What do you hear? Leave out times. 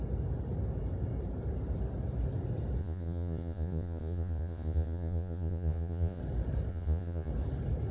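Steady low rumble of an airliner taxiing, heard inside the cabin: the engines running and the wheels rolling on the pavement.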